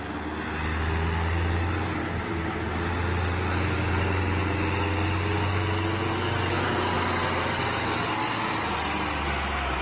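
Belarus tractor's diesel engine running hard under a heavy trolley load, a steady low engine note that grows a little louder about a second in.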